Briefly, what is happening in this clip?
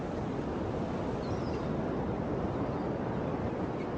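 Surf breaking and washing up a sandy beach, a steady rush of waves with wind, and a few faint high chirps.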